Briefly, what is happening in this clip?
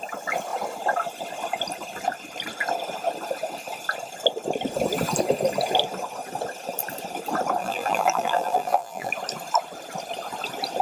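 Underwater sound of a scuba diver's regulator breathing.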